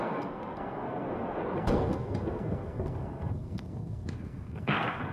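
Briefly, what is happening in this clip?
Battlefield gunfire and explosions: irregular sharp shots and heavier blasts over a constant rumble.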